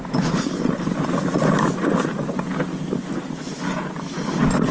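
Footsteps scuffing and knocking on breakwater boulders, a few scattered knocks over a steady rush of outdoor noise.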